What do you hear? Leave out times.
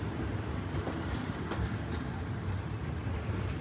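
Alsthom diesel-electric locomotive no. 4119 approaching and passing close by.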